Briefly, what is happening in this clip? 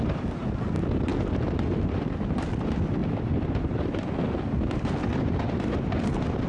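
Aerial fireworks display going off without a break: a dense rumble of shell bursts.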